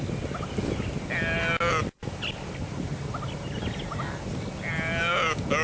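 An impala lamb that has lost its mother calls for her: two faint, drawn-out calls, about a second in and again near the end.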